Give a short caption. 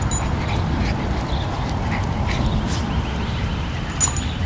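Small dogs making short vocal sounds as they play, chasing and wrestling one another, with scattered short scuffs and a steady low rumble underneath.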